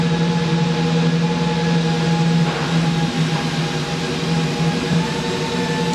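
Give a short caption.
Steady machinery hum with a constant drone and a slowly wavering higher tone.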